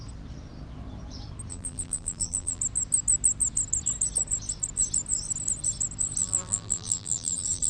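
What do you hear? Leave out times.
Redstart nestlings begging.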